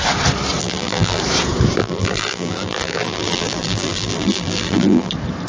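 Metal retaining clip being worked off a gearshift cable by gloved hands: a scatter of separate sharp clicks and knocks, the sharpest about two seconds in, with small rattles of the cable between them.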